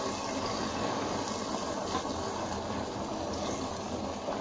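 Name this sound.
frying food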